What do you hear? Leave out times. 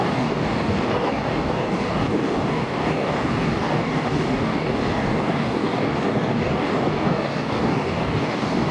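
JR Freight EF210 electric locomotive and a long train of container wagons running through a station at speed without stopping.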